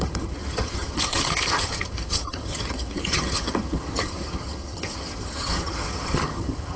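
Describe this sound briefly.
Paper rustling and crinkling with scattered small clicks and knocks: papers and small objects being handled and moved about on a desk.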